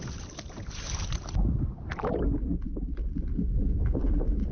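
Wind and water on the open sea around a kayak. About one and a half seconds in, the sound abruptly turns muffled, with a heavy low rumble and bubbly crackles, as heard by a GoPro below the surface.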